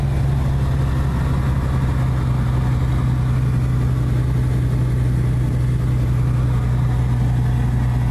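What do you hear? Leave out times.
Cabin sound of an Alpi Pioneer 200 ultralight in flight: its Rotax 912 piston engine and propeller running loud and steady, with an even low hum throughout.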